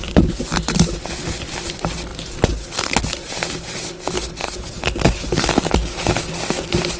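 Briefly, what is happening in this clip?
Packed baking soda blocks being squeezed and crumbled by hand: a dense, uneven run of soft crunches and crackles as the chalky powder breaks apart.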